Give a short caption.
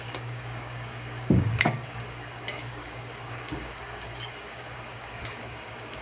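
Metal utensil clinking and knocking against a metal cooking pot as boiled potatoes are lifted out one at a time.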